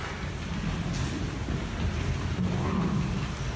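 Low, muffled rumbling and shuffling of people moving about at the altar, with one dull thump a little past the middle.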